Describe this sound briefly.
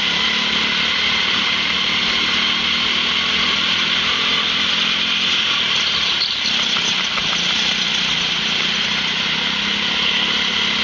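Go-kart's small petrol engine running hard on a lap, heard from on board, its drone rising and falling a little with the throttle, with other karts' engines running close by.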